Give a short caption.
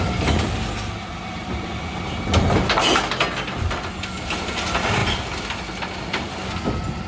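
Dennis Elite 6 refuse truck at work: the bin lifters tip wheelie bins of cans, plastics and glass into the rear over a steady hum, with several sharp clattering knocks.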